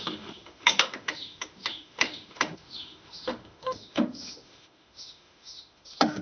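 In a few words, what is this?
tractor engine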